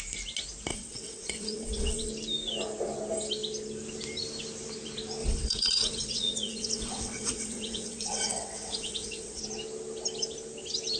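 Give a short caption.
Metal clinks and taps from scooter variator and torque-driver parts being handled and fitted.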